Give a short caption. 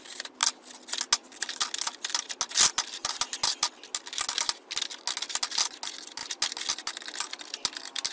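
Dense, irregular clicking, scraping and clinking of shattered screen glass being picked and pried off the front of a broken LCD monitor with a small hand tool.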